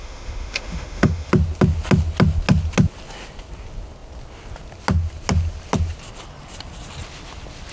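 Sharp wooden knocks as a knife blade is struck into a stick resting on a log, cutting an X-shaped notch for a carved hook. A single knock, then a quick run of about eight at roughly four a second, then three more a couple of seconds later.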